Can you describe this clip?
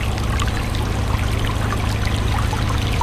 sonido de un pequeño rio a las afueras de un pueblo en Oaxaca, Mexico. a diferencia del anterior este es un chapoteo mas pequeño de la corriente
sound of a small river on the outskirts of a town in Oaxaca, Mexico. unlike the previous one, this is a smaller splash of the current of the river